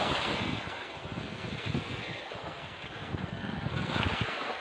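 Small waves washing and splashing against a rocky shoreline, with wind buffeting the microphone in irregular low rumbling gusts.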